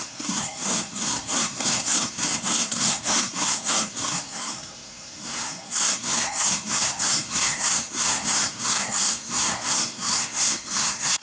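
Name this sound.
crosscut saw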